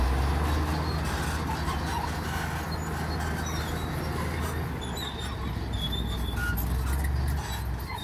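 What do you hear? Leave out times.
A LiuGong crawler bulldozer's diesel engine running under load as the blade pushes rocky soil.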